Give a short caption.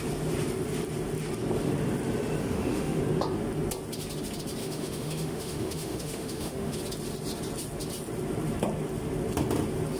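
A commercial gas wok burner burning with a steady low rush under a hot, smoking wok, with a few sharp metal clinks against the wok.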